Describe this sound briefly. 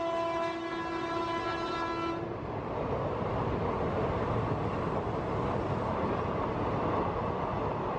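A WAP4 electric locomotive's horn sounds one long continuous multi-tone blast as the train passes at speed.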